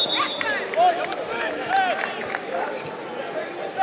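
Players and spectators shouting and calling out on a football pitch during a chance at goal. The loudest shouts come about a second and two seconds in, with a few sharp knocks among them.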